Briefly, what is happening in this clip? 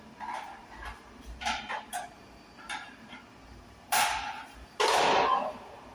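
Small plastic knocks, clicks and rustles from white access-point units and patch cables being handled and plugged in at a network rack.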